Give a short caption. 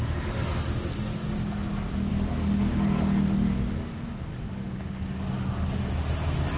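A motor vehicle engine running in the background, its pitch rising and falling, with a few light clicks through it.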